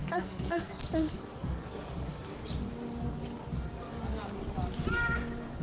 проспект Ломоносова, Костянтинівка, Донецька область, Украина - Лепет ребенка на фоне игры оркестра
Звуки играющего духового оркестра и лепет ребенка
Donetska oblast, Ukraine, 9 June 2019, 16:28